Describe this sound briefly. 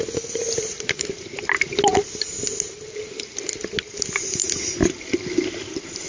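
Underwater sound heard through a camera housing on a scuba dive.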